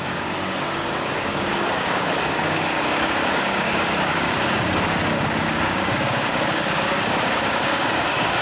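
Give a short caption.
KCIC400AF high-speed electric multiple unit passing at speed close by: a loud, steady rush of wheel and air noise over a low hum.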